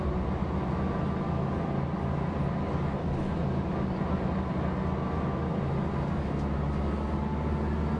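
Mercedes-Benz O405NH bus engine running steadily, heard from inside the passenger cabin as a low drone with a faint whine above it.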